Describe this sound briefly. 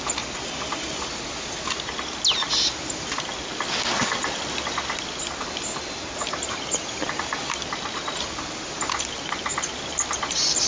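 Outdoor ambience of faint, high, short chirps of small birds, with scattered sharp clicks and crackles over a steady hiss.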